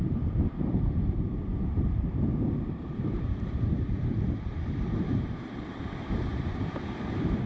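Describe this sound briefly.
Wind buffeting the microphone in heavy, uneven gusts over the steady rush of white-water rapids around an inflatable raft.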